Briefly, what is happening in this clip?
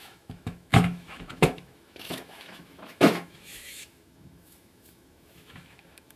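Keyboards typed on hard and handled on a desk: clattering keystrokes and several sharp knocks as a keyboard and a white Logitech wireless keyboard are picked up and set down.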